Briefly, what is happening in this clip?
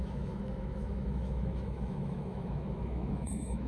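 Small cream-filled wafer roll pieces tipped from a crinkly plastic snack wrapper onto a paper plate.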